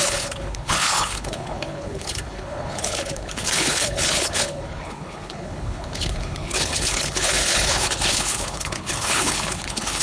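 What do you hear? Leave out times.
Clear plastic packaging bags crinkling in irregular bursts as the bagged rear-view camera and coiled cables are handled, with a few short quieter pauses.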